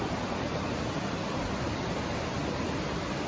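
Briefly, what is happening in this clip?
Steady rushing of a waterfall, an even roar of falling water with no change.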